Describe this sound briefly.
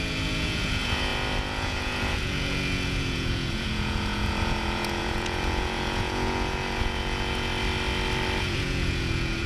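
Ducati Hypermotard's V-twin engine running on the road under way, heard from the rider's seat. Its note breaks, rises and falls several times as the throttle and gears change.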